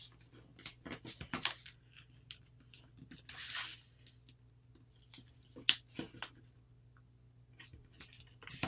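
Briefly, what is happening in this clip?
A sheet of paper being folded and creased by hand: faint scattered crackles and rustles.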